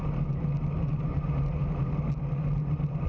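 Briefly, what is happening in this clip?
Steady wind and road rumble from riding a road bike at speed, picked up by a bike-mounted camera as a continuous low hum, with a few faint clicks.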